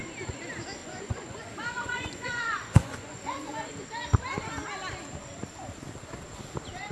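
Distant voices of players and onlookers calling across an open football field, with two sharp thuds of a football being kicked, the first a little over two and a half seconds in and the second about a second and a half later.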